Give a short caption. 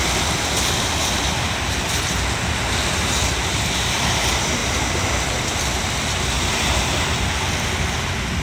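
Small waves breaking and washing over beach rocks, with wind buffeting the microphone.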